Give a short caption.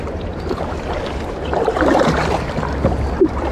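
Lake water lapping and splashing against a kayak hull, with irregular small splashes and drips and a steady low wind rumble on the microphone. It begins suddenly a moment in.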